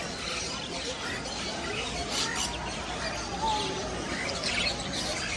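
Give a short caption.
A dense din of many caged small birds chirping and squawking at once, over the steady babble of a crowd.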